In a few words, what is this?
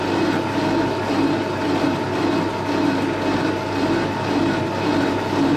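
metal lathe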